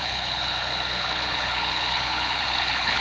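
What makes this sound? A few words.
tractor engine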